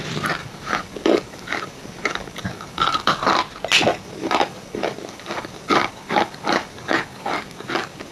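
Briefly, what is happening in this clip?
A person biting and chewing grey roasted nakumat, a baked edible clay: a fast, uneven run of crunches.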